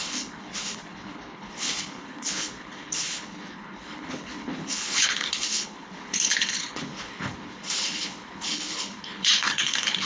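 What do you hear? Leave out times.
Aerosol can of brass metallic spray paint hissing in a dozen or so short bursts. One thump late on.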